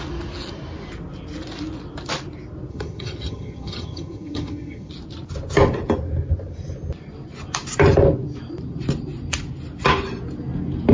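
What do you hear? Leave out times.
A kitchen knife cuts through kabocha squash onto a wooden cutting board.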